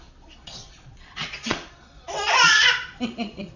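A baby squealing with laughter in one strong, high burst about two and a half seconds in, with a few short softer sounds after it. A couple of sharp taps come shortly before.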